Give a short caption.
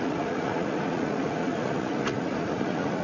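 Steady rushing drone of airflow and jet engines inside a tanker aircraft's boom operator station during aerial refuelling.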